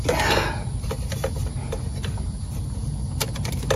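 A few faint, scattered clicks and taps of hard plastic engine-bay parts being handled and prised by hand, with a cluster of sharper clicks near the end, over a steady low hum.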